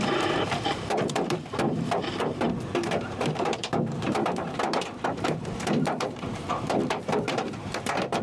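Quarter-size hail pelting a car's roof and windshield, heard from inside the car: a rapid, irregular clatter of sharp hits over a steady rush of rain, growing denser near the end.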